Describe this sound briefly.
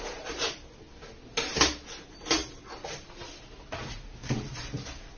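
Scissors snipping through a sheet of cardboard in irregular cuts, with the cardboard rustling as it is handled.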